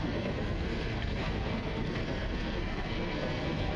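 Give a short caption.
Cars of a mixed freight train rolling past at close range: a loud, steady rumble and clatter of steel wheels on the rails.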